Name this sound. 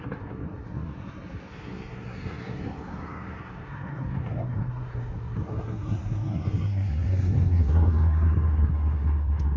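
engine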